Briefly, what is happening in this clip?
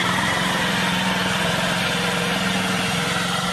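Small engine of a homemade tracked tank running at a steady speed as the tank drives across grass.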